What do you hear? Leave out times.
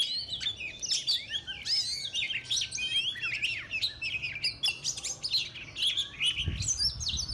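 Female oriental magpie-robin singing a continuous, rapid run of varied chirps and whistles.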